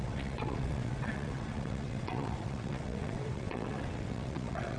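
Tennis ball struck back and forth by wooden rackets in a rally: four sharp pops about a second and a half apart, over a steady low hum.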